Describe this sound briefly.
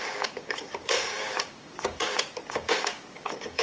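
Automatic Electric Monophone's rotary dial being dialed: for each digit the dial is wound round and spins back with a short whir and a run of clicks, several digits in a row.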